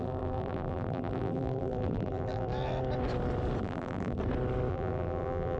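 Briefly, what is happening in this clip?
Long-tail boat's straight-piped four-cylinder Toyota engine running steadily at speed, its pitch holding constant.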